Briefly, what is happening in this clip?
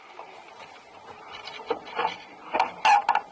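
Sharp knocks and clatter aboard a small sailing dinghy under way, over a low wash of wind and water.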